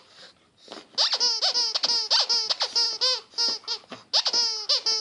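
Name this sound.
dog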